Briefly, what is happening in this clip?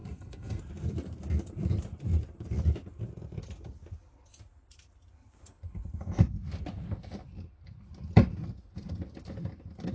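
Screws being turned into a refrigerator's plastic evaporator fan housing, snugged down without over-tightening. Three spells of small clicks and scrapes with short pauses between.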